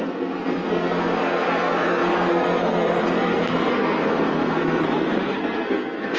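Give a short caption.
Chiltern Railways Class 165 diesel multiple unit passing through the station below, its underfloor diesel engines and wheels running with a steady engine drone.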